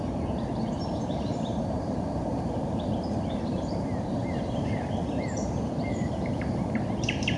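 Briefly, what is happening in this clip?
Small birds chirping with short, high notes over a steady low background rush of open-air noise.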